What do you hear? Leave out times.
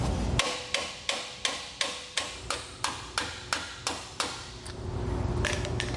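Hammer striking a steel pin to drive it out of a trailer's surge brake actuator coupler.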